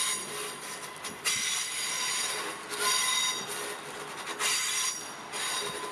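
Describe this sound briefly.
Steel wheels of trains squealing as they run over curved track and points.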